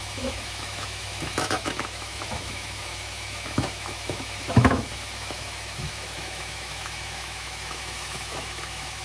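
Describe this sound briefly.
Pieces of meat sizzling steadily in a frying pan.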